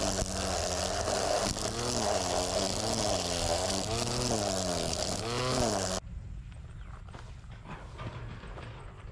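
Total battery-powered string trimmer running, its motor's whine repeatedly dipping and recovering in pitch as the line cuts into grass. It cuts off abruptly about six seconds in, leaving faint rustling in the grass.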